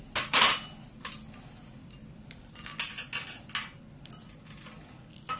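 Short metallic clinks and scrapes in a stainless steel mixer-grinder jar as raw chicken pieces are put in. There is one louder scrape about half a second in, then scattered lighter clinks.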